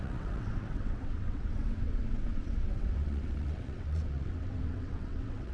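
City street traffic: car engines running and passing as a low rumble, swelling twice.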